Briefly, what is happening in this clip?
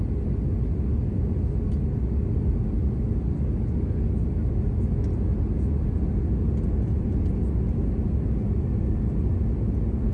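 Cabin noise inside an Airbus A320-232: a steady roar from its IAE V2500 engines and the airflow.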